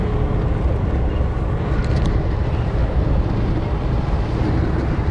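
Steady low rumble of a Mercedes-Benz Actros truck driving on the road, its engine and tyre noise heard from inside the cab.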